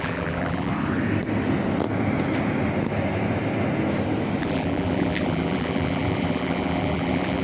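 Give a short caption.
Steady low rumble of outdoor urban background noise, with a few faint sharp clicks scattered through it.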